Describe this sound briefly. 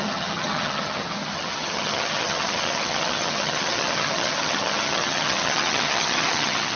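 Small rocky stream rushing and splashing over stones and little cascades.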